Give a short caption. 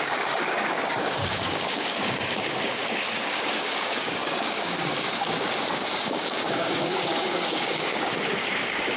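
Water pouring from a jet into an ornamental pond, a steady splashing rush of flowing water.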